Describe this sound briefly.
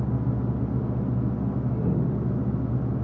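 A steady low rumbling drone from a horror film's soundtrack.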